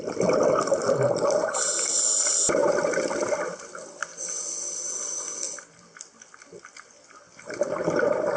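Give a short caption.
Scuba diver breathing through a regulator underwater: a short hiss on each inhale and a gurgling rush of exhaled bubbles on each exhale, in a slow cycle of about four breaths with quiet gaps between.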